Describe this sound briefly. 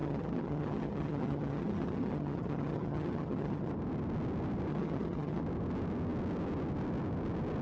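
Steady wind rush on the microphone mixed with motorcycle engine and road noise while riding at road speed, loud and clipped, with no let-up.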